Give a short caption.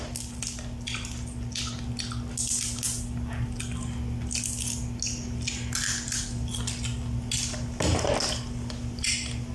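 Cooked blue swimmer crab shell being cracked and picked apart by hand, with a run of irregular sharp cracks, snaps and clicks. A steady low hum sits underneath.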